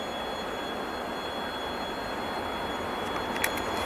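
Distant rumble of an approaching 2TE116 twin-section diesel locomotive hauling a freight train, slowly growing louder, with a few sharp clicks near the end.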